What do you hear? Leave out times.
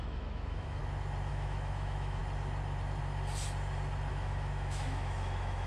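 Heavy-truck diesel engine of a Peterbilt 362 cabover idling steadily.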